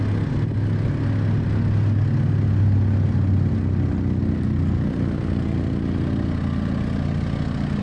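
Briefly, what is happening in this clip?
2022 Kubota M4-061 tractor's four-cylinder diesel engine running as the tractor drives slowly about.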